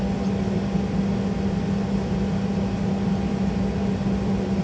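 Airliner cabin noise in flight: a steady drone of jet engines and rushing air with a constant low hum.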